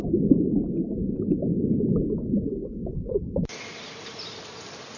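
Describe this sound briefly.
Added nature ambiences that change with each cut. First come bird chirps over a steady outdoor hiss.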